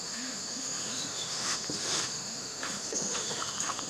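Steady high-pitched insect chorus, with a few faint clicks about three seconds in.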